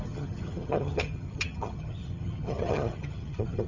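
A few light metallic clicks and taps of a wrench and feeler gauge on the rocker-arm valve adjusters of a Mitsubishi 4D56 diesel, while the valve clearance is being set. A steady low hum runs underneath.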